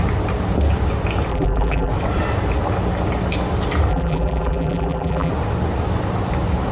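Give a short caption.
A silicone spatula stirring thick curry in a steel pot.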